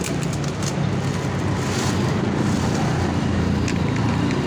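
Plastic bag and bubble wrap crinkling as hands handle a wrapped package, with a few sharp crackles near the start, over a steady low rumble of passing traffic.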